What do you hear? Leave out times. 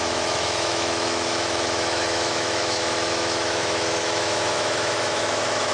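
Piper PA-28-181 Archer's four-cylinder Lycoming O-360 engine and propeller running steadily at climb power, heard inside the cabin.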